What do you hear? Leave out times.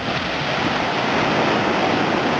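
Small Black Sea waves breaking and washing up a sandy beach: a steady rush of surf that swells and eases gently with each wave.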